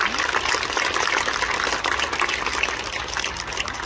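Applause from a small audience: many quick hand claps at once, thinning out over the last second or so.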